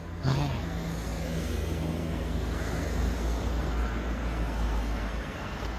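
A motor vehicle's engine running close by: a steady low rumble that grows a little louder through the middle and eases slightly near the end.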